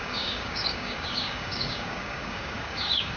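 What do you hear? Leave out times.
Small songbird twittering: quick, high chirps in irregular clusters, over a steady outdoor background hiss.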